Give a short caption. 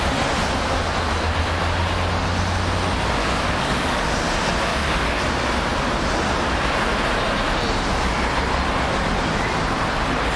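Steady city road traffic: cars and taxis driving past close by at a busy intersection, a continuous rumble with no single event standing out.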